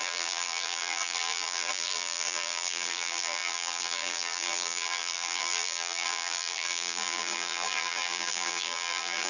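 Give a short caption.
Kitchen faucet running steadily into a stainless steel sink, the stream splashing over hands rinsing cooked chicken breasts.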